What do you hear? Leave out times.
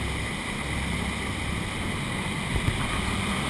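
Motor boat's engine running steadily with a low hum, mixed with wind on the microphone.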